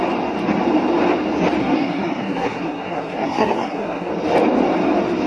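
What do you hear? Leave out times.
Train running along the track: a steady rumble of wheels on rails.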